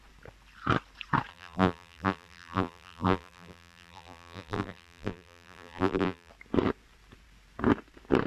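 Hard, clear ice being bitten and chewed, cracking and crunching between the teeth about twice a second, with a short pause around three and a half seconds in.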